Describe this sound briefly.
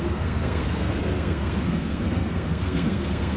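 Freight cars (gondola, covered hopper, tank car) rolling past on the rails: a steady rumble of steel wheels on track.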